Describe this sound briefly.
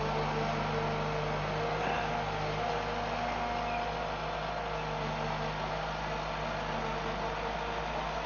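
Wheeled forestry harvester's engine running steadily under load, with a wavering whine as the crane boom swings.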